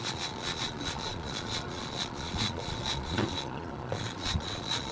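Fishing reel being cranked, a steady rasping tick about five times a second.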